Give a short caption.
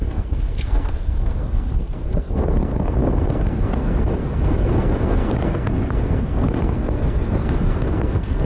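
Wind rushing over the camera's microphone as a Santa Cruz Bronson mountain bike descends a rough trail at speed, with tyre noise and constant clatter and knocks from the bike over bumps.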